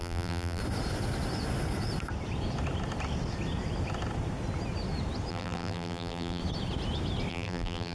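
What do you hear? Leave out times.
Small birds singing and chirping on and off over a steady low rumble.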